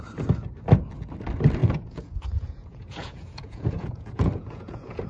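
Plastic push-pin retainers being pressed and wiggled into the plastic cover over a car's headlight, giving irregular sharp plastic clicks and knocks with rubbing and handling noise between them.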